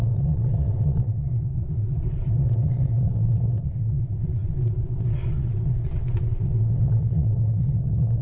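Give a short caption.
Wind rumbling over the microphone of a camera mounted on a moving road bike, with a steady hum from riding on asphalt underneath.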